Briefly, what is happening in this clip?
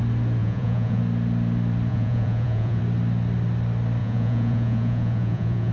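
Cabin drone of a Cessna 310's twin piston engines and propellers in steady level cruise: an even, unchanging low hum.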